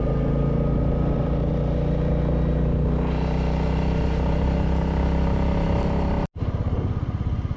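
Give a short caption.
Royal Enfield Classic 350's single-cylinder engine.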